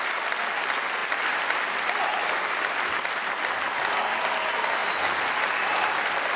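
A large audience applauding steadily at the end of a dance performance, a dense, even clatter of many hands clapping.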